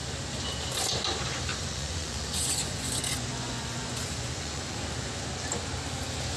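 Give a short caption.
Metal trowel clinking and scraping on concrete blocks and mortar.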